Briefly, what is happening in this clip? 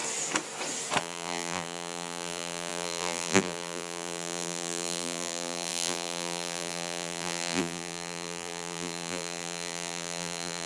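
Numatic Henry vacuum cleaner running steadily, with several sharp knocks scattered through.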